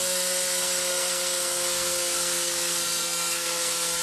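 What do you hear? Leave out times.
An 8x6 three-blade propeller on a 3536 brushless outrunner motor running on a thrust test bench: a motor whine with a rush of air. Its pitch drops in several steps as the throttle is turned down.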